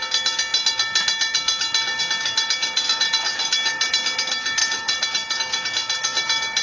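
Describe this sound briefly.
Railroad grade-crossing bell ringing rapidly and steadily, starting abruptly; it signals an approaching train.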